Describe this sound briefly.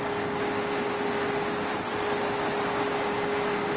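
A machine running steadily, a constant hum over even noise, with no change in speed.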